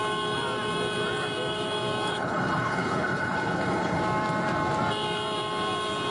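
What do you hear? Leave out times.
Vehicle horns sounding continuously, several held tones overlapping, over the running of many motorcycle engines.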